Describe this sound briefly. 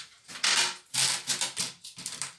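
Loose coins clinking and jingling as a hand rakes through a heap of them in a plastic bowl and picks coins out.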